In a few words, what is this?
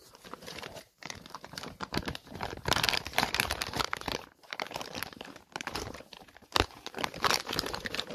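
plastic bag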